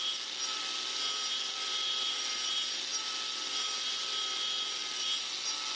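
Angle grinder fitted with a Graff Speedcutter carbide-tooth disc, running at speed and cutting into a square wooden spoke blank on a duplicating lathe. A steady motor whine under a rough cutting hiss as the long carbide teeth chew through the edge grain.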